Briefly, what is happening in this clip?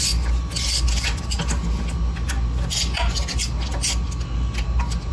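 Irregular rustling, scraping and light clinking from hands working on a truck's front wheel hub and its loose parts.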